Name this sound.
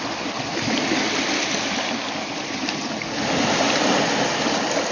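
sea waves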